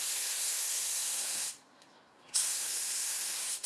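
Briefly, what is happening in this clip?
Compressed-air spray gun with a siphon-feed cup hissing as it sprays paint in long passes. The hiss stops briefly each time the trigger is let go.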